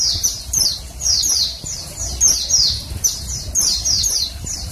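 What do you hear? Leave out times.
Female white-eye (pleci) calling.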